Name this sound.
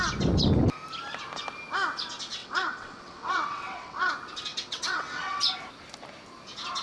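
crow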